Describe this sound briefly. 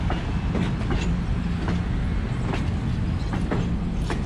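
Streamlined stainless-steel passenger coaches rolling slowly past, their wheels clicking over rail joints over a steady low hum.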